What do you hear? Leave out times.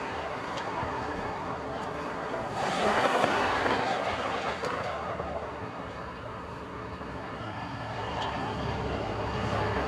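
Passing road traffic.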